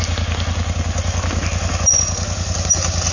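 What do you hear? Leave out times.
ATV engine running steadily as the quad climbs toward the camera, growing louder as it approaches.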